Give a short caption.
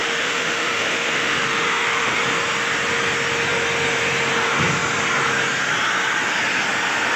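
Electric drill with a rotary sanding attachment running steadily and scraping over a refrigerator's sheet-metal panel, sanding it down.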